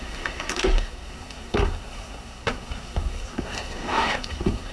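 Scattered light knocks and clicks of a Shindaiwa 300S chainsaw's plastic housing and engine unit being handled and pulled apart, with a soft rustle about four seconds in.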